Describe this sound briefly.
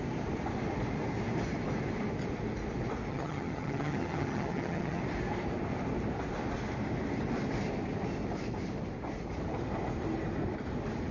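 Pere Marquette 1225, a 2-8-4 Berkshire steam locomotive, and its passenger train passing close at speed, the cars' wheels clacking over the rail joints.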